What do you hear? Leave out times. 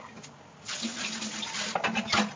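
Kitchen tap running into a sink while a wok is rinsed, with a few clunks of cookware.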